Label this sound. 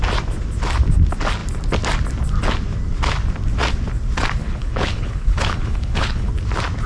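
footsteps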